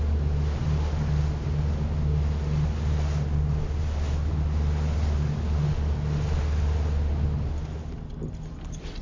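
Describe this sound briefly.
A boat's engine runs steadily under way with the rush of wind and water from the wake.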